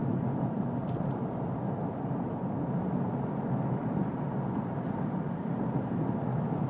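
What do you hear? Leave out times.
Steady road and engine noise of a car driving, heard from inside the cabin, with a few light knocks now and then.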